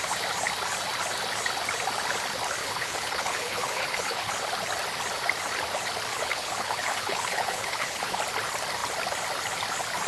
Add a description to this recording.
Cicadas called, Stream sound, Frogs called, The upper reaches of the river, Bird sounds, Zoom H2n MS+XY